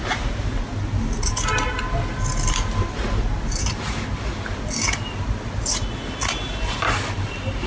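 Scissors snipping through a thick knitted scarf, a series of short cuts about once a second.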